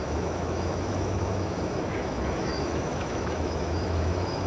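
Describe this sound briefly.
Steady outdoor ambience: an even rushing noise with a constant high whine over it, uneven low rumble, and a few faint clicks.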